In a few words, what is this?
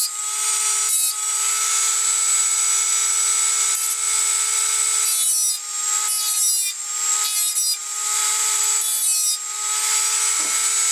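rotary tool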